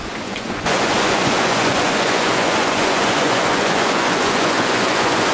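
Footsteps on a dirt road for about a second, then a sudden change to a mountain stream rushing over rocks: a loud, steady rush of water.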